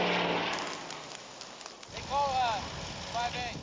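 A low-flying four-engine air tanker passing overhead. Its engine noise is loud at the start and fades away over about two seconds. A voice is heard briefly near the end.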